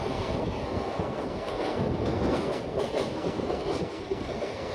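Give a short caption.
Express train running at speed, heard from an open coach doorway: a steady rumble of wheels on the rails with clickety-clack over rail joints. The rumble grows a little louder and fuller while the train passes through a rock tunnel, and a few sharper clicks come later on.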